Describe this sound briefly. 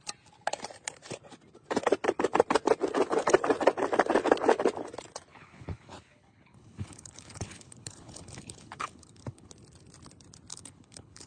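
Food and camp cookware being handled on a wooden board during cooking prep.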